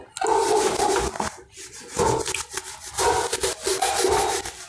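Handheld duster wiping a whiteboard in repeated back-and-forth rubbing strokes, with a thump against the board about four and a half seconds in.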